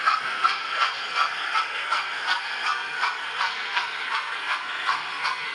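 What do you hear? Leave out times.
Model train rolling past on the layout's track.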